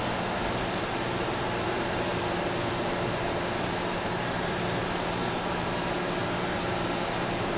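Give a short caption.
Steady machine hum over an even hiss, holding a few fixed low tones without change.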